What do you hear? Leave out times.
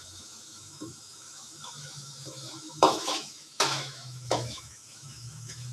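Metal spatula stirring and scraping around a wok.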